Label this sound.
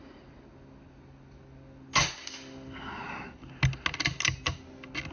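air rifle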